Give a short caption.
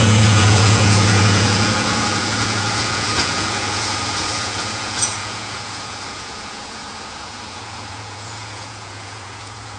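British Rail Class 55 Deltic diesel locomotive passing close by.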